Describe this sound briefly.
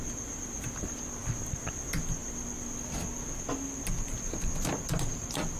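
Scattered clicks of a computer mouse, a dozen or so at uneven intervals, over a steady high-pitched whine and a faint low hum.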